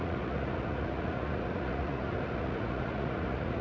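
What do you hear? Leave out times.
Steady drone of engine and airflow inside a small aircraft's cockpit in flight.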